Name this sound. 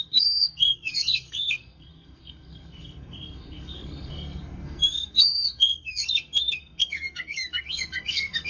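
magpie-robin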